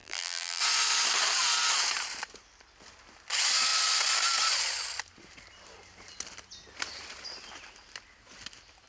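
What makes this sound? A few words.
chainsaw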